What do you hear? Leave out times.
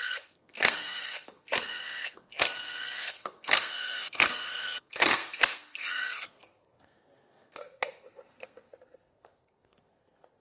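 Cordless drill/driver backing out bolts on a Honda CRF450R engine in about eight short whirring runs, its whine dropping in pitch as some runs stop.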